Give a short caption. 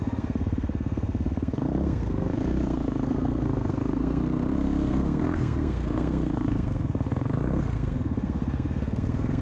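Gas Gas 350 four-stroke single-cylinder enduro motorcycle running hard on a dirt trail, its revs rising and falling repeatedly with the throttle.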